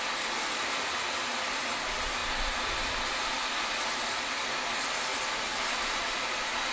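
Steady hiss of steam escaping from the front end of a standing SR Schools class 4-4-0 steam locomotive, No. 926 Repton, with a brief low rumble about two seconds in.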